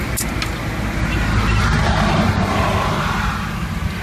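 A motor vehicle going past, its noise swelling to a peak about two seconds in and then fading over a steady low traffic rumble, with a few sharp clicks in the first second.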